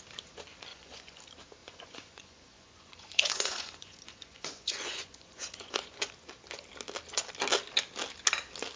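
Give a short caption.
Close-miked eating.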